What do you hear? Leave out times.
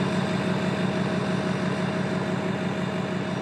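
Engine starting.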